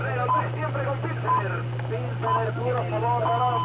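Low-level speech from the radio programme, over a steady low hum.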